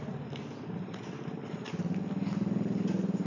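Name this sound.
motor vehicle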